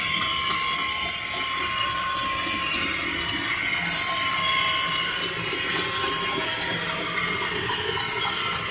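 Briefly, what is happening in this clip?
Model train running along the track, heard from a camera riding on its cars: a steady rolling and rumbling sound with fast, regular clicking from the wheels, and a thin whine that comes and goes.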